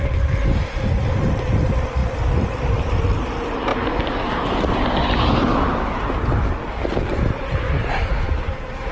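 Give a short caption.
Wind buffeting the action camera's microphone while riding a bicycle, in uneven low gusts, over a steady hum from the rolling bike.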